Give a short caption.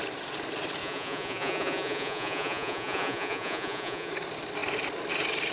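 Craftsman scroll saw running steadily with a No. 3 reverse-tooth blade cutting through 3/4-inch cherry as the workpiece is fed around the tight corners of the initials.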